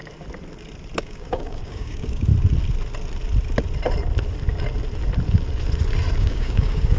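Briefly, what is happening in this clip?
Wind rushing over the microphone and tyres crunching on wet gravel as a Trek Checkpoint SL5 gravel bike rides along a logging road.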